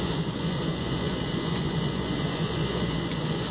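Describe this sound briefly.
Small liquid-circulation pump and benchtop ultrasonic cleaner running together: a steady mechanical hiss over a pulsing low hum.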